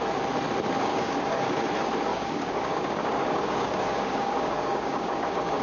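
Small motorboat's engine running steadily under way, with water rushing past the hull and a steady whine held throughout.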